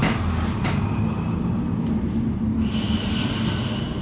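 A woman's loud breath through the nose about three seconds in, after a couple of faint clicks. She is breathing through the pain of a PDO thread being put into her face, and it sounds sore.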